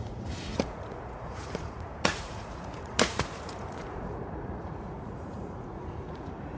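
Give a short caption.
Kershaw Camp 10 machete chopping into a wooden branch.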